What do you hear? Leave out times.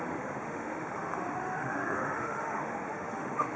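Harsh wind noise on the camera microphone over street traffic: cars and motorbikes driving through flood water, with faint engine tones rising and falling.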